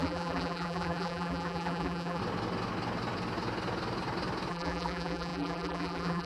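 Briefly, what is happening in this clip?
Mercedes-Benz Vario 815D bus's diesel engine idling steadily.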